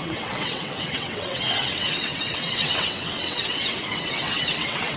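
Many short, high-pitched squeaky calls in quick series from animals, over a faint steady high whine.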